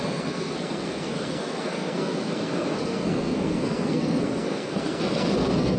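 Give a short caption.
Sea waves breaking and washing up a shingle beach.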